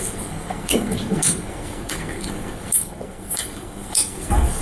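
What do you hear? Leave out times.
Close-up mouth sounds of a person chewing a mouthful of mutton liver curry and roti: scattered wet clicks and smacks, a few sharper than the rest.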